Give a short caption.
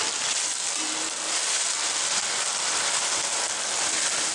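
Wet ground onion, green chilli and mint paste frying in hot oil in a pan: a loud, steady sizzle full of crackling as the water in the paste boils off.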